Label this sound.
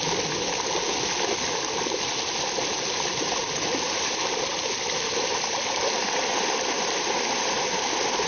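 rain and floodwater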